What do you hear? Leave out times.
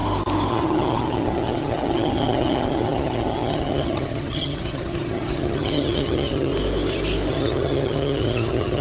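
Sparse high chirps and twitters, as of small birds, scattered through over a steady low hum and a rushing noise bed.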